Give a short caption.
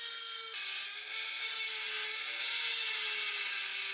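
Dremel rotary tool with a 3/8-inch carbide burr grinding into the cast iron ways of a lathe bed: a steady high-pitched whine over the hiss of the cutting.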